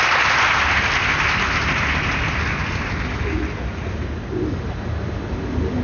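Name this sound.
pigeon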